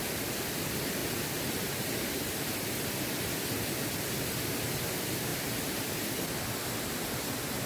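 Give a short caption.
Steady, even rushing of a waterfall, holding level with no distinct events.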